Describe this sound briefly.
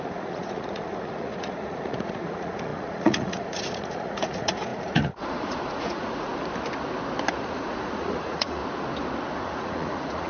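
Water splashing and sloshing as a winter steelhead is released by hand into the river.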